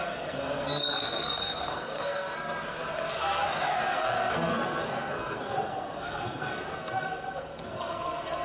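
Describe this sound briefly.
Indoor basketball game.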